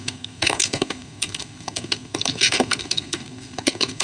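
Laptop keyboard typing: irregular bursts of quick keystrokes as HTML tags are entered in a code editor.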